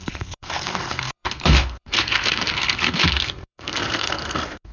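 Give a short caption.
Bags of Doritos chips and a block of instant ramen being crushed by hand.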